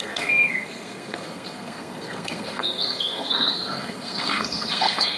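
Two Irish setters scuffling on grass during play, with scattered short knocks and rustles. A high warbling chirping of birds joins from about halfway through.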